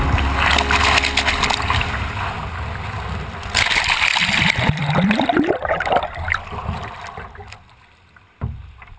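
Whitewater rushing and splashing around a surf kayak, close on a GoPro in its housing. About three and a half seconds in it gets louder and churning as the camera goes into the foam, with a rising gurgle. It then dies down to soft lapping, with one knock just before the sound cuts off.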